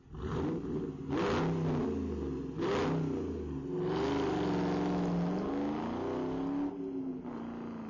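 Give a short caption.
2000 Ford Mustang GT's 4.6-litre V8 through an SLP Loudmouth exhaust. It idles.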